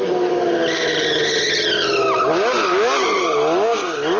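Stunt motorcycle's engine revving hard while its rear tyre spins and squeals on the asphalt in a drift turn. A high tyre squeal dominates the first half, then the revs rise and fall about twice a second.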